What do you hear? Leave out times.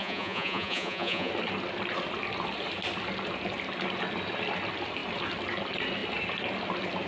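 A steady watery rush, like running or bubbling liquid, with scattered small clicks and crackles through it.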